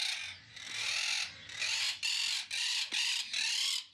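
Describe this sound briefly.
A flock of parakeets calling loudly and continuously, in shrill, closely repeated screeches.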